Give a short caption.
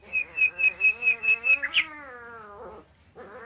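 A cat meowing in four long drawn-out calls that rise and fall in pitch. Over the first two calls a bird chirps in quick runs of sharp high notes, the loudest sound.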